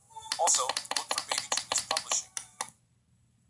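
A rapid run of sharp clicks, about eight a second, mixed with a brief voice, which cuts off suddenly about three seconds in, leaving near silence.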